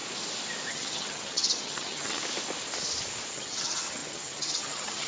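Steady high-pitched drone of rainforest insects. Short pulsing calls break in a few times, and there is a brief chirp about a second in.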